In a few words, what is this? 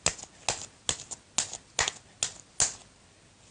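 slime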